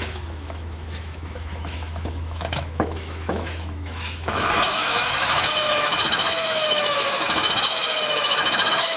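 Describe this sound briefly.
Light clicks and knocks of the valve and cylinder head being handled.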